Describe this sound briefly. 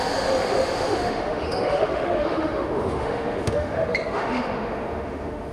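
Basketball arena sound: a murmur of crowd voices slowly dying down, with scattered short sneaker squeaks and a few basketball bounces on the hardwood court.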